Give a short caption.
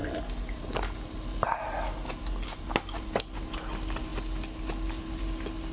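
Meat sizzling on a tabletop grill pan over a portable gas stove: a steady crackling hiss with frequent small pops.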